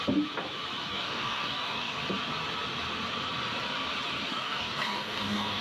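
Sawmill band saw running steadily with a loud, even machine noise, while timber knocks a few times as boards and logs are handled on its table.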